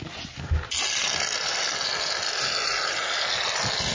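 Aerosol can of shaving cream spraying foam, a steady hiss that starts suddenly about a second in, just after a low knock.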